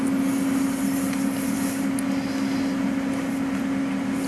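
A steady low-pitched machine hum, one constant tone with a light hiss over it, unchanging throughout.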